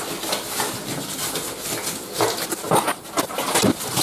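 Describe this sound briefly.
Fabric rustling and light metallic clicks as a metal cot pole is slid through the sewn sleeve of a camping cot's fabric bed.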